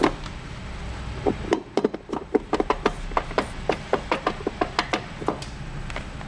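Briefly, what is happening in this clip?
Light metallic clicking and rubbing of an E4OD automatic transmission's planetary gear set being turned by hand to line up its splines and teeth as it is worked down into the case.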